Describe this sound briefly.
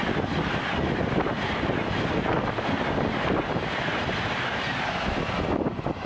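Indian Railways express locomotive sounding one long, steady horn blast as it approaches at speed.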